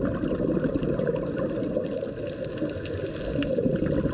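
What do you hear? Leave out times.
Muffled underwater noise picked up by a camera in a waterproof housing during a dive.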